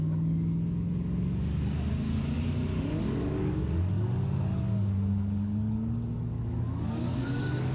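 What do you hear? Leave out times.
Classic cars' engines running as the cars pull out, idling and revving.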